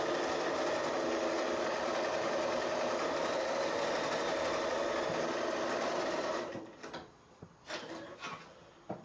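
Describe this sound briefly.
Electric domestic sewing machine running steadily at speed, sewing a straight-stitch seam.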